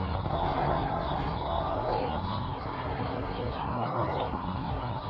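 Outdoor background: a steady rushing noise with faint, short bird chirps scattered through it.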